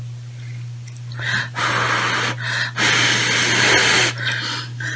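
A person huffing several breathy puffs of air, the longest about a second, to cool a hot bite of food. A steady low electrical hum runs underneath.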